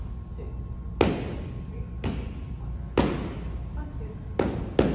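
Boxing punches landing: five sharp hits about a second apart, the last two in quick succession.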